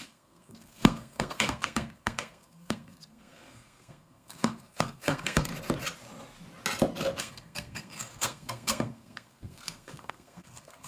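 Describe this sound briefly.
Knife run around the inside wall of a metal springform pan, scraping and clicking against the metal in many short irregular strokes as it loosens the baked apple cake from the pan.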